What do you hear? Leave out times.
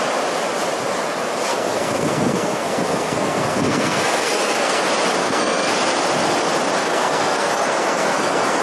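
Small ocean waves breaking on the beach and washing up the shore in a steady rush of surf.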